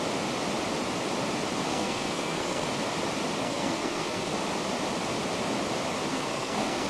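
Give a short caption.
Steady rush of Treasure Falls, a 105-foot waterfall, with no break or rhythm.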